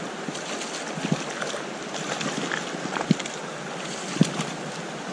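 Creek water running, a steady rush, with a few short knocks, the loudest about three and four seconds in.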